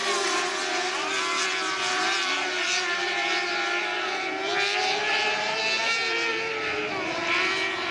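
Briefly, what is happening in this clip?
Several 600cc micro sprint cars running together at low, steady revs in formation.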